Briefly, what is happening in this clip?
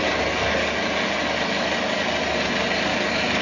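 Clarke 6x4 horizontal metal-cutting bandsaw running steadily: an even electric-motor hum with the blade and wheels turning.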